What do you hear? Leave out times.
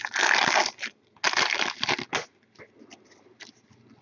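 Foil trading-card pack wrappers being torn open and crinkled by hand, in irregular bursts.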